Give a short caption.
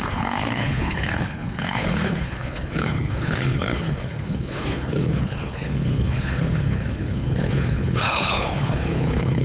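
Engine running at low speed under a steady rumble of wind buffeting a helmet-mounted microphone, with scattered knocks and rattles from the ride.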